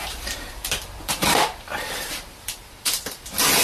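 Cardboard shipping box being handled and pulled open: a few sharp crackles and scrapes, the loudest about one and a half seconds in, and a longer rasping scrape near the end.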